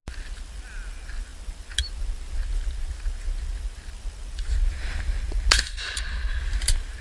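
Two shotgun shots from a Miroku MK70 over-and-under, about a second apart, the first the louder, over a low rumble on the microphone.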